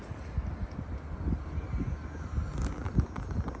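Outdoor background noise: a low rumble with irregular soft low thumps that cuts off abruptly near the end.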